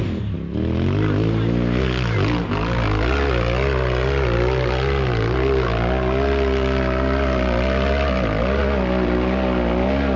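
Off-road buggy engine at full throttle on a steep dirt hill climb. It dips briefly about half a second in, revs up over the next couple of seconds, then holds a loud, steady high-revving note as the buggy climbs the slope.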